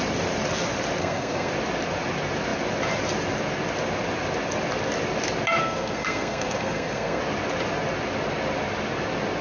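Pan-seared scallops and the fat left in a hot skillet sizzling steadily. About halfway through, a utensil clinks twice, half a second apart, with a short ring.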